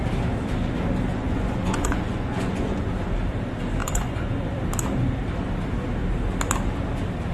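A handful of sharp, separate clicks from a computer mouse and keyboard, two of them close together a little over one and a half seconds in, over a steady low hum.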